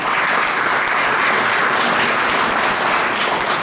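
Audience applauding: many hands clapping together, swelling in the middle and dying away near the end.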